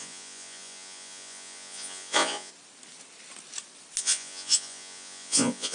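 Metal clicks from a lever padlock and lock-picking tools being handled: one sharp click about two seconds in, then a few lighter clicks and taps near the end.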